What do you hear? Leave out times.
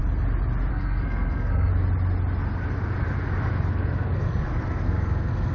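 Kenworth semi truck's diesel engine idling, a steady low rumble.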